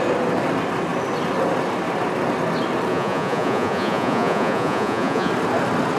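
Steady rumble of an R160 subway train running on the elevated track through the station, with faint high clicks about once a second.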